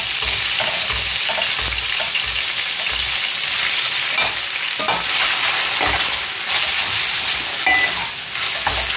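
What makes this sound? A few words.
frying pasta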